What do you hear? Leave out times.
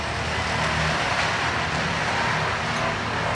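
A crane's engine running steadily.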